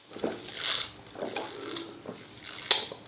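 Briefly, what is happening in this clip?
Eating at the table.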